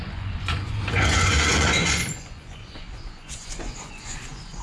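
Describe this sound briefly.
Steel floor jack being let down and moved from under a car: clinks and knocks.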